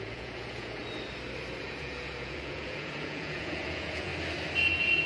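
Road traffic noise with a motor vehicle's engine running as a steady low hum, and a brief high-pitched sound near the end.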